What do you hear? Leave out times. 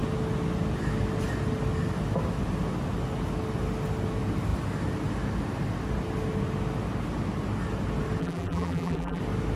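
Steady low mechanical hum with a faint steady tone that comes and goes, and a few light clicks.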